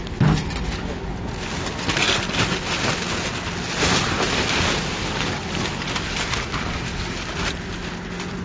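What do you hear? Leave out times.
Aluminium foil crinkling and rustling as it is folded and wrapped by hand.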